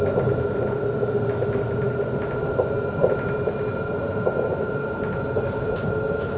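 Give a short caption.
Alstom Citadis 302 tram running along the line, heard from inside the passenger saloon: a continuous rumble of wheels on rail with a steady whine and a few light clicks.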